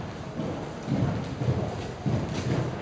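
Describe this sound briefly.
Horse's hooves cantering on a sand arena floor.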